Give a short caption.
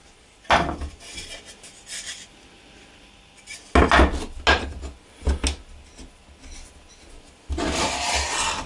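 Wood being worked by hand.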